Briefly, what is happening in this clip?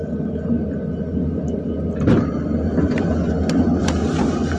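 BNSF diesel locomotives rolling past with a steady low rumble.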